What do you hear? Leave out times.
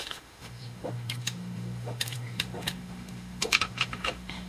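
Chopsticks and a metal spoon clicking against a metal tray as someone eats.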